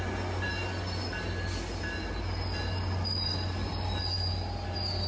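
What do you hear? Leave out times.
Tri-Rail diesel commuter train arriving at the station.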